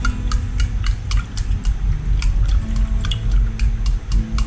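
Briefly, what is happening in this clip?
A utensil clicking and scraping against the inside of a glass snow globe while it stirs glue into the water to dissolve it.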